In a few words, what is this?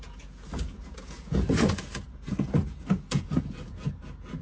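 plywood panel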